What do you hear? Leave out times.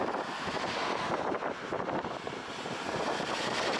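Roadside outdoor noise: passing road traffic and wind buffeting the microphone.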